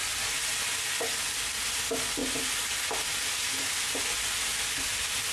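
Ground chicken, kidney beans and chopped vegetables sizzling steadily in a frying pan while a wooden spoon stirs them, scraping against the pan a few times.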